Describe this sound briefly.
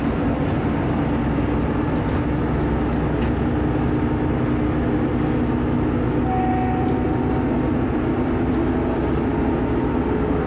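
Cabin noise inside a Class 159 diesel multiple unit on the move: its underfloor Cummins diesel engines drone steadily under the rumble of the wheels on the rails.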